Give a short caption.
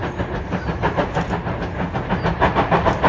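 Ex-GWR pannier tank steam locomotive 9681 working hard as it hauls a train of wagons toward the listener. Its quick, even exhaust beats grow steadily louder as it draws near.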